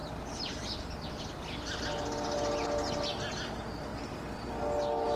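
Backyard songbirds chirping and twittering in quick, high calls throughout. A long steady chord of several tones sounds from about one and a half to three and a half seconds in, and again from about four and a half seconds in, growing louder.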